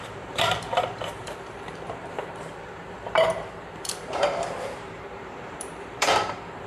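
Several sharp knocks and clatters of kitchen things being handled beside a nonstick frying pan as cooking oil is poured in from a plastic bottle. The loudest knocks come about half a second in, at about three and a half seconds, and just after six seconds.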